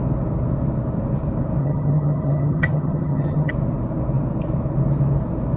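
Steady low hum of room tone, with two faint clinks of tableware as a slice of cake is served onto a plate, about two and a half seconds in.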